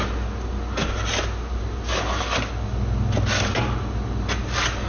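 Plastic notched spreader scraping tile mastic onto the wall and the aluminium Schluter edge trim: a string of short, faint scrapes, about two a second, over a low steady hum.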